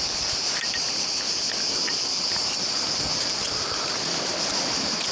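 A steady, high-pitched chorus of cicadas buzzing without a break, with a few sharp clicks scattered through it.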